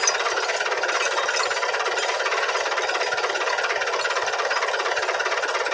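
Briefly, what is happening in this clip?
A 640 tractor's diesel engine running steadily at idle with a fast, even clatter.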